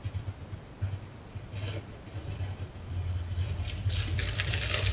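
Plastic wrapping rustling and crinkling as a wrapped piece is handled and lifted out of a polystyrene foam packing tray. The rustling is sparse at first and grows denser from about three and a half seconds in, over a steady low hum.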